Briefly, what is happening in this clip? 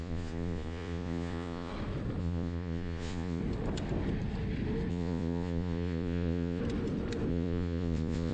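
Wind buffeting the microphone on a mountain bike ride, a loud steady rumble, with scattered clicks and rattles from the bike over rough trail.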